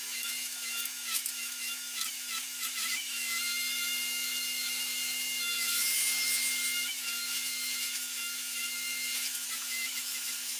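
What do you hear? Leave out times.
Truck-mounted hydraulic loader crane at work unloading with a grab: a steady hum from the hydraulic drive with irregular knocks and clatter over it.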